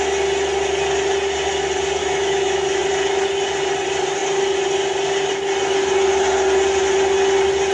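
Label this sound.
winch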